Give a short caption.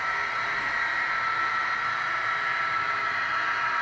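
HO-scale brass model SD70M diesel locomotive running along the track, a steady thin whirring hum from its motor and onboard sound system.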